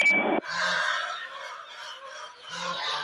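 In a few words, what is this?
chickens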